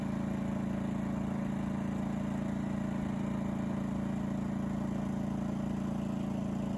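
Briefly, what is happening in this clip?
Small portable gasoline generator running steadily with a constant engine hum, powering an electric vaporizer wand used to treat beehives for mites.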